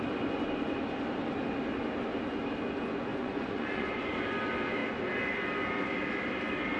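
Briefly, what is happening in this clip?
O-gauge model freight train of tank cars rolling past on three-rail track: a steady rumble of metal wheels on the rails with a humming drone.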